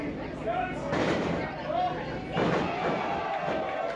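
Wrestling ring floor taking two heavy body impacts about a second and a half apart, the second the loudest, each ringing on briefly, over shouting crowd voices.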